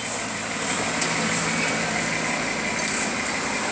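Steady background noise like distant engines or road traffic, with a single sharp click at the very start.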